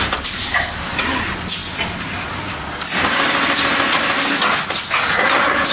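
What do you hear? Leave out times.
Automatic protective-film laminating machine running with aluminium profiles on its roller conveyor: a steady mechanical rattle and hiss with sharp clicks and knocks.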